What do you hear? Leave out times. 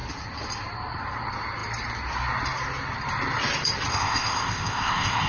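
Dog collar tags jingling and clinking as two dogs wrestle in play.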